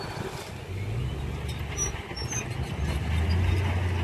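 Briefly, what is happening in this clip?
Diesel engine of a 5-ton dump truck running and revving up in long stretches as it works the hydraulic hoist to tip a load of soil.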